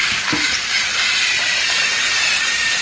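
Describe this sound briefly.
Motorized toy train running on plastic track: a steady whirring hiss from its small motor and wheels.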